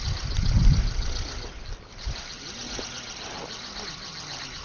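Spinning reel being wound in against a hooked fish that is pulling: a steady fine whirring that pauses briefly about two seconds in and then goes on. Low rumbling handling noise in the first two seconds.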